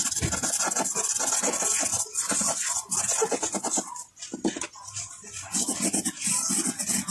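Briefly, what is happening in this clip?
Drawing tool rubbing and scratching on paper in short shading strokes.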